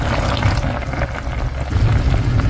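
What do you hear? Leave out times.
Lotus root slices simmering in soy-sauce braising liquid in a pan, bubbling and sizzling steadily.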